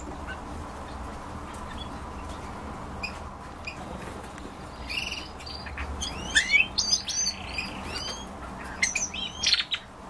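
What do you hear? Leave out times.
Caged songbirds chirping.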